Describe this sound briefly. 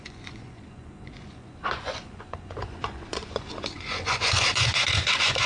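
Velcro joining the halves of a plastic toy avocado ripping apart as a plastic toy knife cuts through it.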